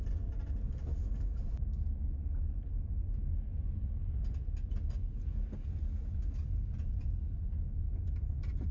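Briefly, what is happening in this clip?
Car cabin noise while driving slowly: a steady low rumble of the engine and tyres on the road, heard from inside the car. Faint light ticks sound now and then.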